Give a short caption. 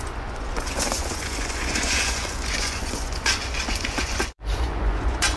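Rustling and crunching of material being handled.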